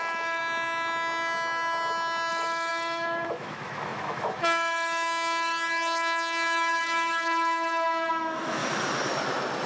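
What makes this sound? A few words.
train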